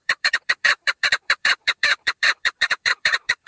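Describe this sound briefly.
Female chukar partridge calling: three long runs of rapid, evenly spaced call notes, the first softer and the next two louder.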